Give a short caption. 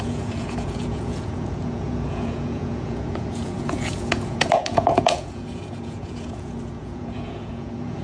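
Plastic cups and a measuring jug clicking and knocking as epoxy resin is poured into the cups.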